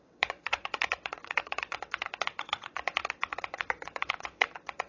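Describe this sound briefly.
Typing sound test on a custom-built TM680 mechanical keyboard with a metal plate and a two-piece plastic case. It opens with short runs of rapid keystrokes broken by brief pauses.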